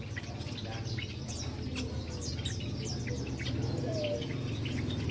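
Caged small songbirds chirping: many quick, short, downward-sweeping high notes in a rapid, overlapping stream, over a steady low hum.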